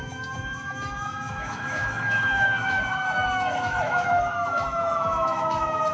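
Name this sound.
siren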